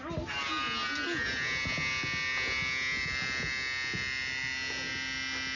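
Battery-powered electric pump running with a steady high whine, moving brake fluid through a trailer's hydraulic brake line into a catch bottle to purge air from the line. It starts at once and cuts off at the end.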